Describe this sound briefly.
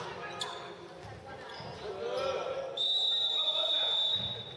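A handball bouncing on a sports hall floor, with players calling out, echoing in the large hall.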